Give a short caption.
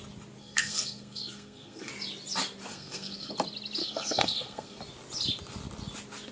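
Small birds chirping in quick repeated calls, with a few faint knocks and a low steady hum underneath.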